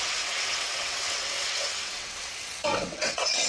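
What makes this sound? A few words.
sizzling wok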